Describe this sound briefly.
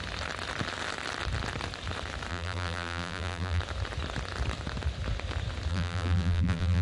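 Steady rain hiss with a patter of drops and drips. Intermittent low rumbles come and go throughout.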